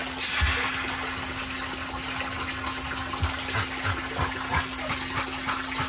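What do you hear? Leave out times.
Pit bulls chewing raw chicken leg quarters, with scattered short crunches of bone.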